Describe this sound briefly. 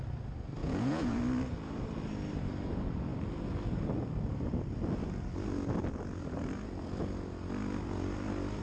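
2016 Suzuki RM-Z450 dirt bike's single-cylinder four-stroke engine revving hard and changing pitch as it is ridden around a motocross track, heard from the rider's helmet.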